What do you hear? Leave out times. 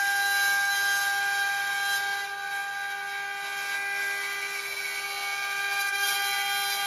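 Cimtech multi-head CNC router's row of high-speed spindles running together while carving twisted wooden balusters on rotary axes: a steady high whine of several held tones, with the hiss of the bits cutting wood.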